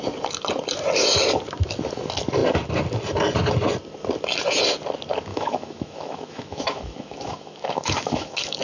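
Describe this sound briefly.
Close-miked eating of crispy pata (deep-fried pork knuckle) with rice and vegetables: irregular crunches and wet chewing, with many short, sharp bites.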